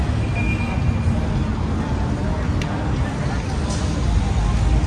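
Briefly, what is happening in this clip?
Urban outdoor ambience: a steady low rumble of road traffic with people chatting nearby.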